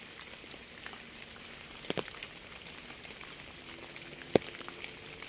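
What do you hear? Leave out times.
Steady rain hiss with many separate drops ticking sharply on a hard surface at irregular moments.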